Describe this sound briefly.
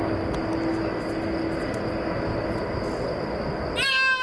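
Four-engine Boeing 747-400 jet airliner on final approach to land, its engines a steady rushing noise that slowly fades.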